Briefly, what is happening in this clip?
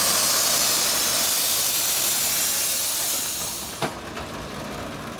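Railway ballast hopper wagons rolling slowly past and discharging crushed stone through their bottom chutes onto the track.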